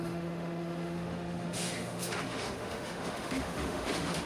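Volvo 7700 city bus with its Volvo D9C diesel idling, heard from inside the cabin as a steady low hum. A short hiss of air comes about two seconds in, and two sharp knocks, the loudest sounds here, follow near the end.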